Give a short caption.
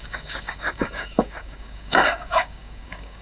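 Chopping.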